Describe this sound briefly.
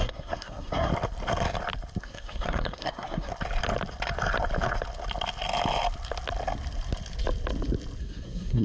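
Underwater sound picked up through an action camera's waterproof housing.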